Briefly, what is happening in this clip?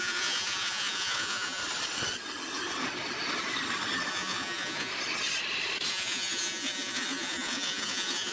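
Table saw ripping wooden boards lengthwise.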